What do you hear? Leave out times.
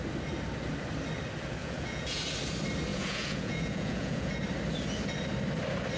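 Two Norfolk Southern GE diesel locomotives, NS 9044 leading NS 7554, run past at the head of an intermodal freight train. The engine drone grows louder as they approach and pass.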